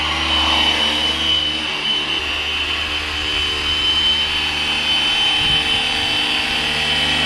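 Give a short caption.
Electric 450-size RC helicopter (Flywing FW450 mechanics) in flight: a steady high whine from the motor and drive over the whir of the rotors.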